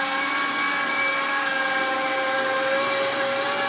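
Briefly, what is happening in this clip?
Hubsan Lynx H101B micro RC helicopter's electric motors and rotor blades whining as it spools up and hovers.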